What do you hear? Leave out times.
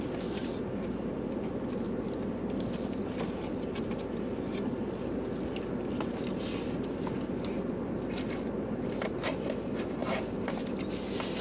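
Steady hum inside a car cabin.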